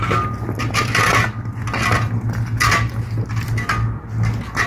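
Irregular clinks and knocks of small hard objects being handled, about two a second, over a steady low hum.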